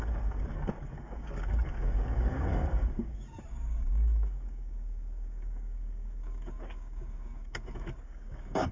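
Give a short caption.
Jeep Wrangler running at crawling speed over a rough dirt trail, heard from inside the cab: a steady low engine rumble with scattered knocks and rattles as the Jeep rolls over bumps and ruts.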